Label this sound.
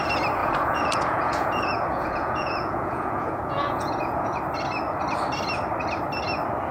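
animal calls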